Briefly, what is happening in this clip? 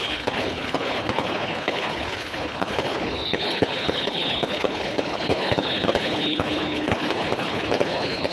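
Fireworks display: a continuous dense crackle of bangs and pops as shells burst.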